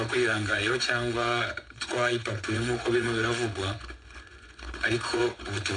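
Speech only: one voice talking, with a short pause about three and a half seconds in.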